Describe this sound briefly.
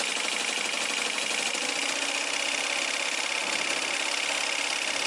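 3D-printed Pelton turbine spinning steadily under its water jet, a whirring run mixed with the hiss of the spray, while it belt-drives a 12-volt motor used as a generator.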